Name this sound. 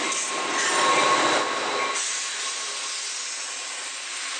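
freight train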